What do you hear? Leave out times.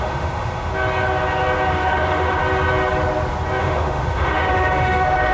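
Air horn of an approaching LSRC EMD diesel locomotive, sounding three long blasts of several notes at once, the last the longest, over a steady low rumble.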